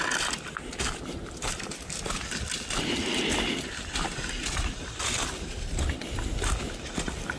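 Footsteps of a hiker walking a woodland trail, with irregular crackles and rustles underfoot.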